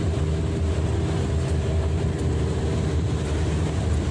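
Mountain river rapids rushing over boulders: a loud, steady roar, heavy in the low end.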